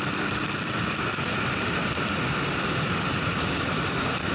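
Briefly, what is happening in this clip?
Motorcycle riding at road speed, heard from the bike: a steady rush of wind noise over the engine's drone, the engine pitch rising a few times as the bike accelerates.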